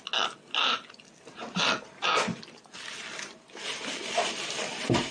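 A young child's short, noisy breaths while chewing a piece of fried chicken wing, four of them in the first two and a half seconds. A few soft knocks follow near the end.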